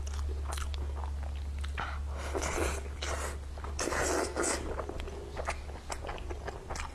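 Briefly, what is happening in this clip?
A person chewing and biting food close to a clip-on microphone: a run of wet clicks and smacks, with a few louder mouth noises, as she eats soft braised pork belly and rice.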